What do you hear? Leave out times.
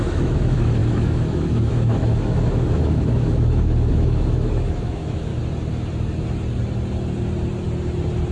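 Tunnel car wash heard from inside the car's cabin: a steady low hum under the rush of water and foam washing over the windshield and body.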